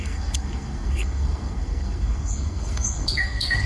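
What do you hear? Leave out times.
Small birds chirping.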